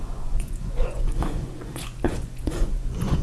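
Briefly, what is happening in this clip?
Close-miked eating: a person chewing a mouthful of food, heard as an irregular run of short clicks.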